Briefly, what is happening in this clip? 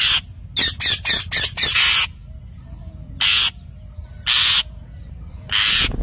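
Indian ringneck parakeets screeching.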